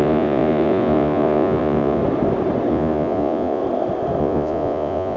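The two Rolls-Royce Dart turboprop engines of a Hawker Siddeley Andover C1 running on the runway, a steady rushing drone of turbine and propellers.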